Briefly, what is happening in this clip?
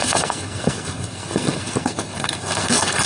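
Rustling and scattered small clicks and knocks from a fabric bag being handled and the camera being moved about, with footsteps on shore rocks.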